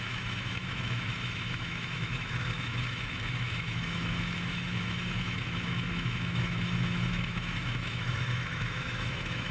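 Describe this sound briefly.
Sport motorcycle engine running steadily at highway speed, its note shifting slightly up and down a few times, under a constant rush of wind noise.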